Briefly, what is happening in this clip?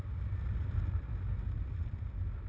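Wind buffeting the microphone of a camera on a paraglider in flight.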